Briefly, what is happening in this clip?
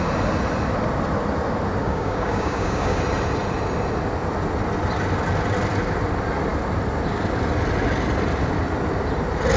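Diesel locomotive D-16012 running as it moves slowly along the station track, a steady engine rumble.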